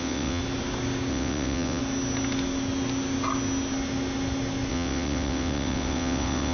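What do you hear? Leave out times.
A steady electrical hum with a faint hiss underneath, broken by a few light clicks.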